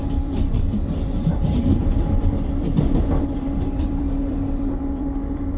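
Passenger train running along the rails, heard from inside the carriage: a steady rumble and hum with irregular clicks from the wheels.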